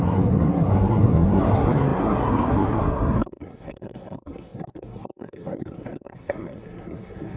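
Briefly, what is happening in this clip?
Wind buffeting a bicycle helmet camera's microphone while riding along a road with motor traffic.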